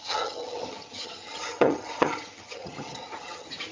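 Milk being poured into a roux in a cast-iron skillet and stirred with a wooden spatula, with two sharp knocks of kitchenware less than half a second apart a little before halfway.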